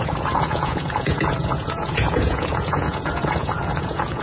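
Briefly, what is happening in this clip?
Broth with bone-in meat simmering in a large metal pot, bubbling and popping steadily.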